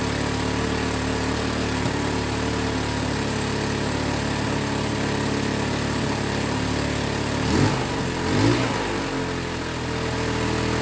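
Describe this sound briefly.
Linhai ATV engine idling steadily, running on a newly fitted CDI unit that replaced a faulty one.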